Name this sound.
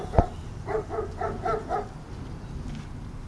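animal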